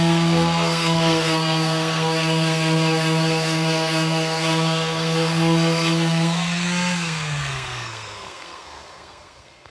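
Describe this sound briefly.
Electric orbital finishing sander running steadily as it sands a resin-coated wooden cheese board.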